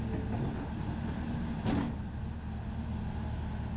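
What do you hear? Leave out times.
Hyundai R340L hydraulic excavator's diesel engine running steadily while the boom and bucket are worked up and down. A few sharp knocks sound over it.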